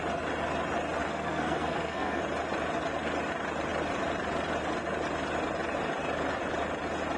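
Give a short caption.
Borewell drilling rig running steadily, a loud continuous machine noise with a constant hum and no change in level.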